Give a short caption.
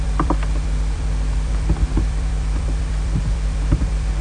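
Steady low electrical hum, with irregular short soft clicks scattered through.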